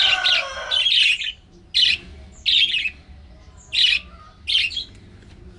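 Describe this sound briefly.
A flock of budgerigars chirping: many short, high chirps one after another throughout.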